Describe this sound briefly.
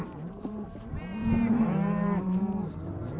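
A herd of beef cows and calves mooing and bawling without a break, many calls overlapping one another.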